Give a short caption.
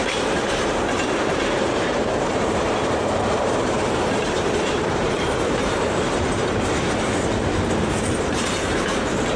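Freight train tank cars rolling past with steel wheels running steadily on the rails.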